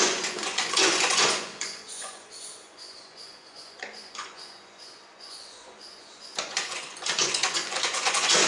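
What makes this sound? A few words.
sewing machine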